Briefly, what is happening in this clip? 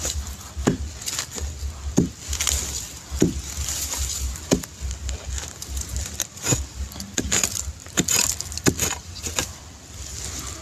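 A metal digging blade chopping into hard, dry soil to dig out a wild yam tuber.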